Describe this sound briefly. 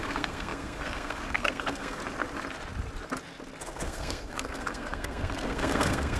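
Mountain bike descending a dirt road at speed: wind rushing over the camera microphone and the tyres rolling, with a steady tyre hum and scattered clicks and rattles from the bike and grit.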